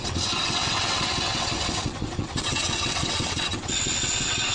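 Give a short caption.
Manual wood lathe running while a hand-held turning chisel cuts into a spinning wooden vase blank: a steady scraping and shaving of wood over the running machine, breaking off briefly again and again.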